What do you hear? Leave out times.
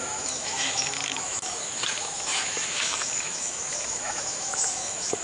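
Insects chirring steadily at a high pitch, with faint scrapes and light taps of a coconut-shell ladle in a clay pot of curry.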